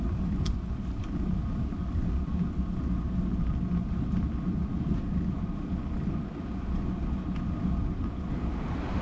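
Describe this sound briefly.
A motorcycle being ridden at a steady speed: the engine running under heavy wind noise on the microphone.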